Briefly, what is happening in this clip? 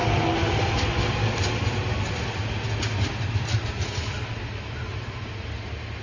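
SEPTA Silverliner IV electric multiple-unit train running past and pulling away.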